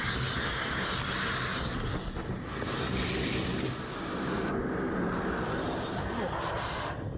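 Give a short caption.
Shop vacuum running steadily with a loud rushing hiss as its hose sucks dry leaves and debris out of a truck's cowl.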